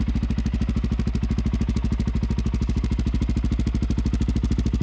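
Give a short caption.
Honda trail motorcycle's single-cylinder four-stroke engine idling steadily through a Dore aftermarket exhaust, a deep idle with a crackly edge. A plastic bag held at the tailpipe rustles in the exhaust pulses.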